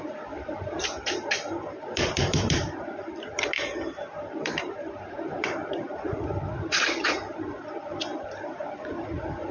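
Close-miked eating sounds of a person chewing a mouthful of rice and curry: sharp, wet clicks and smacks of the lips and tongue, irregular, with a cluster about two and a half seconds in, over a faint steady hum.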